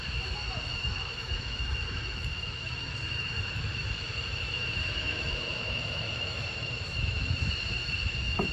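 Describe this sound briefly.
A steady high-pitched whine holding two pitches over a low rumble.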